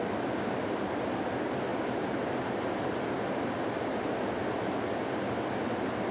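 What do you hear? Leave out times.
River floodwater pouring over a dam spillway and churning in the pool below: a loud, steady, unbroken rush of water.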